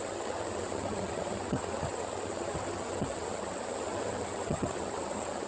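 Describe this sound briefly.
Insect chorus: a steady high-pitched buzz of insects in the woods.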